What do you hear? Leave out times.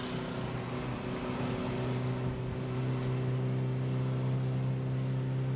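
Daihatsu Xenia 1.3's four-cylinder petrol engine pulling the car uphill in gear, heard from inside the cabin.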